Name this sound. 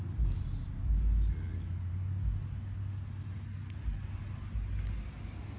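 rumble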